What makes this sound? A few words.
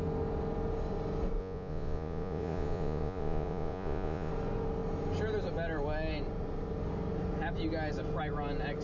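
skid loader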